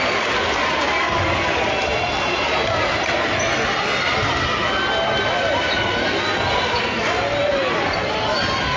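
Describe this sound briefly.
Basketball game in a gymnasium: a ball bouncing on the hardwood court, with a few sharp knocks, over a steady hubbub of spectators' voices and shouts echoing in the hall.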